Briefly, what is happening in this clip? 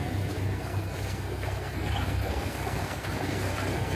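Strong wind buffeting the microphone in a steady low rumble, over a choppy sea washing and slapping against a stone seawall.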